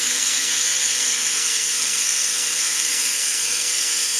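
Light super stock pulling tractor's turbocharged engine running flat out under load as it pulls down the track. It is a loud, steady scream with a high, steady whistle over it.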